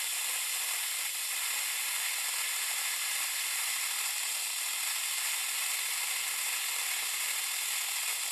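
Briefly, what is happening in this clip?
Dental implant handpiece drilling with a steady high whir and hiss, marking the implant site in the bone of a jaw model.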